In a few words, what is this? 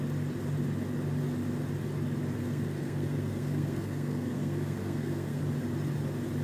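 frying pan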